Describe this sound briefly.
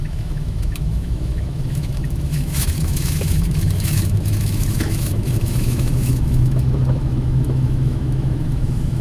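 Car driving on city streets, heard from inside the cabin: a steady low rumble of engine and tyres on the road, with a few light clicks a little way in.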